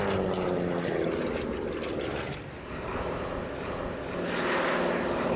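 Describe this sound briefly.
Piston-engined warbirds passing low as they land.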